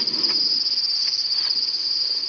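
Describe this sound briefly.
Steady high-pitched chorus of night insects, with bouts of splashing and trickling water as elephants draw water with their trunks at the waterhole.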